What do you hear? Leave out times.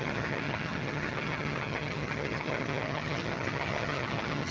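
Pakistan Railways passenger train approaching with a low engine drone building.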